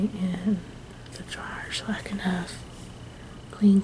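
A woman talking softly in a low, hushed voice, in two short phrases; nothing but speech.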